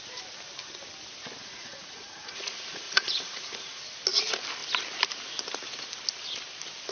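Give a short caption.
Batter fritters deep-frying in a wok of hot oil: a steady sizzle, with scattered sharp clicks and scrapes as a metal slotted spoon stirs and turns them against the pan.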